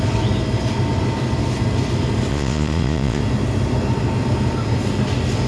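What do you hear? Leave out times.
Steady low rumble and hum of background machinery, with a faint constant whine and a few faint clicks.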